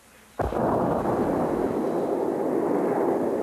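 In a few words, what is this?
audience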